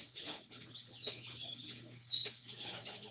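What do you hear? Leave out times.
Steady high-pitched insect drone with scattered bird chirps, and a few light clicks.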